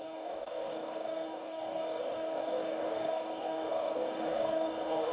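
Hydraulic power unit running with a steady hum, growing slowly louder, while it feeds oil at low flow to extend a hydraulic cylinder.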